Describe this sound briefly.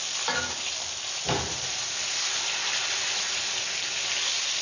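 Butter sizzling and frying in a hot cast iron skillet as a bone-in ribeye is basted, a spoon scooping the hot butter over the steak. A few short knocks of the spoon against the pan come through the steady sizzle.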